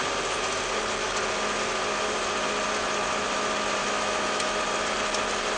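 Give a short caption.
Case 885XL tractor's four-cylinder diesel engine running steadily under way, heard close beside its upright exhaust stack.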